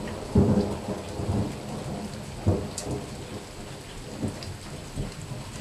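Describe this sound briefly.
A peal of thunder over steady rain.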